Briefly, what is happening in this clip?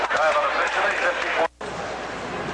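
Stadium crowd shouting and cheering.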